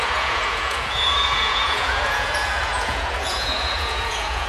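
Gymnasium ambience at a volleyball match: steady background chatter of spectators with volleyballs thudding on the court. Two brief high squeaks come about a second in and again past the middle.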